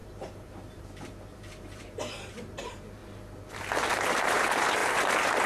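Audience applause that starts a little past halfway and keeps going, dense and steady, after a few seconds of faint scattered knocks.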